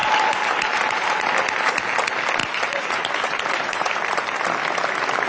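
Large audience applauding, many hands clapping at once, the applause slowly dying down.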